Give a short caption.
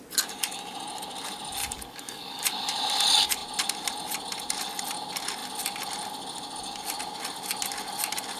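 Propeller mechanism of a Disney Planes El Chupacabra talking toy plane.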